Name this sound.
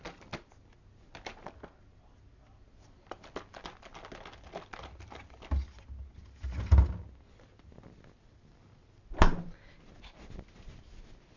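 shaken bottle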